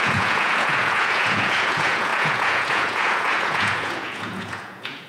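Audience applauding at the end of a speech, the clapping slowly dying away over about five seconds.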